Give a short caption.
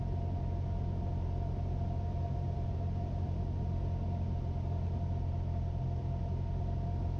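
Cessna 172N's four-cylinder Lycoming engine and propeller droning steadily in flight, heard from inside the cockpit with the rush of air over the airframe.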